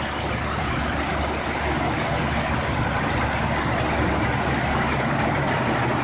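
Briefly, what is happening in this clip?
Heavy rain downpour falling on a paved road and a roof: a loud, steady hiss of rain.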